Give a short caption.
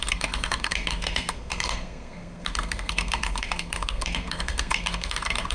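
Fast typing on a 60% mechanical keyboard with a brass plate, lubed and filmed Everglide Dark Jade linear switches and PBT OEM-profile blank keycaps.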